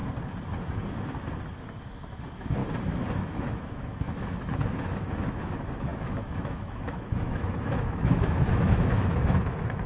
Solec, Warszawa, Poland - sound of fireworks reflecting off the buildings
heard some fireworks then quickly hung my mics out the window.